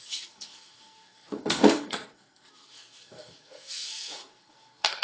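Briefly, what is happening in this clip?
Steel wood chisel cutting a recess into a wooden door jamb for a lockset's strike plate.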